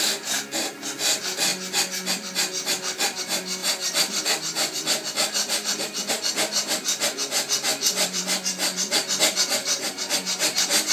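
Hand scraper being pushed in quick, even strokes across the cast-iron ways of a milling-machine column, about four to five strokes a second. It stops about a second before the end.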